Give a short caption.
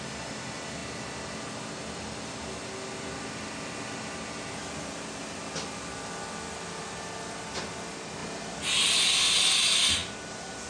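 Haas VF-7/40 CNC vertical machining center running.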